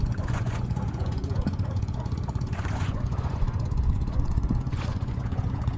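Motorized bangka boat's engine running steadily, a low rhythmic hum, with a short hiss every two seconds or so.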